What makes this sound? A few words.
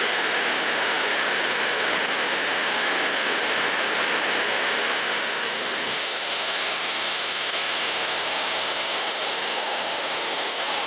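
steam locomotive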